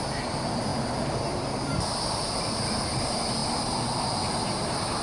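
Steady evening chorus of crickets and other insects, a continuous high trilling over a low, even background hum.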